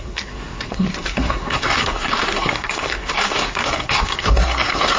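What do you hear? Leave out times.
Light metallic clicks, clinks and rattles of hand tools and fasteners as work is done on a car engine's intake manifold.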